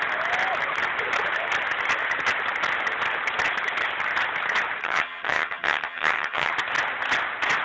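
Large audience applauding steadily, a dense unbroken clapping that neither builds nor fades.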